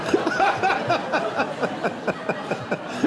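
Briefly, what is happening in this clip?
Studio audience laughing and chuckling.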